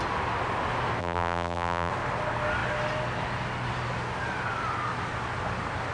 St. Mary's Hill - Whistle heard from St. Mary's hill
The whistle was recorded at 17:00 from the top of St. Mary's hill Owen Sound, Ontario. This is at a distance of apx. 2 km from the whistle itself.